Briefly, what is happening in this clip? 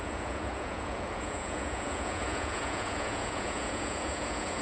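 Approaching freight train hauled by a 060-EA (LE5100kW) electric locomotive: a rumble that grows steadily louder.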